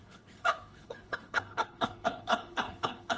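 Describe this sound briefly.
A person laughing.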